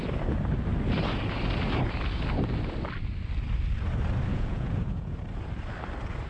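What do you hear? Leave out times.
Wind buffeting the microphone of a moving skier, with skis hissing and scraping over packed snow in surges as they turn.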